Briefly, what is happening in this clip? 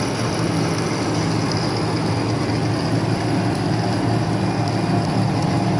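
Wet multi-die wire-drawing machine running steadily, its motor and stepped capstans drawing steel wire through the dies, giving a continuous mechanical hum with a low drone.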